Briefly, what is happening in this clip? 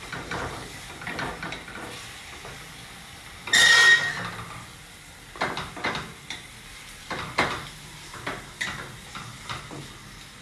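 Wooden spatula stirring and scraping crumbled tofu and garlic in a stainless steel skillet over a gas flame, with a faint sizzle of frying and scattered short scrapes.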